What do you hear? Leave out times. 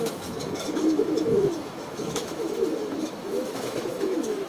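Domestic pigeons cooing over and over in low, warbling coos.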